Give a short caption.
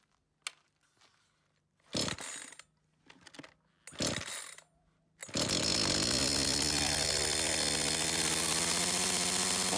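Makita petrol chainsaw being started: several short bursts as the starter cord is pulled.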